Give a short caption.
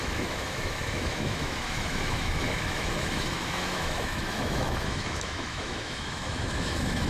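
Motorcycle running on the move: a steady, noisy rush with no clear engine note, swelling and easing slightly.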